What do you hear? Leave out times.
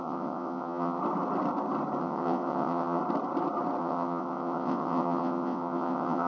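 HF-235 shortwave communications receiver tuned to 5985 kHz, giving a weak, noisy AM signal: a steady rush of static and fading with faint tones buried in it. It sounds narrow and muffled, with nothing in the treble.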